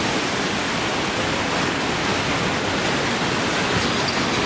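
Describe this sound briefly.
Ocean surf breaking on a beach: a loud, continuous rush of waves.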